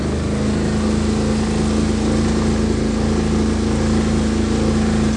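An engine running at a steady speed, a constant drone that holds one pitch throughout.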